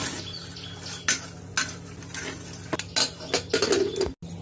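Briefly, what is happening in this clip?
Kitchen work.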